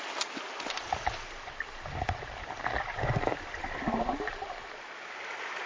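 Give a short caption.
A few knocks and low thumps.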